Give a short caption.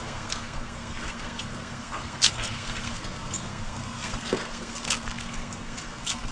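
A steady low motor hum with scattered sharp clicks and taps over it.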